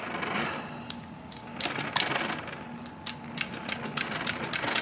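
Handling noises from a revolver and its cleaning gear: a soft rustle near the start, then from about two seconds in an irregular series of sharp clicks and taps.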